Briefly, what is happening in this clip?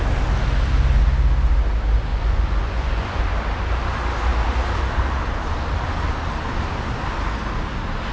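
Road traffic: vehicles running past in a steady low rumble with tyre noise.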